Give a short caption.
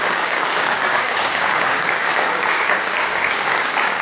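Audience applauding.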